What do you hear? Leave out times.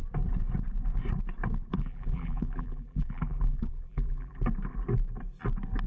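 Mountain bike riding over a rough dirt trail: tyres rolling and the bike rattling.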